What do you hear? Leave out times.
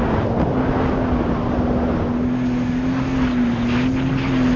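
A jet ski's engine runs steadily at speed, its pitch wavering slightly with the throttle.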